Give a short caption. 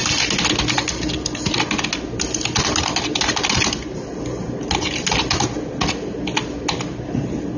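Typing on a computer keyboard.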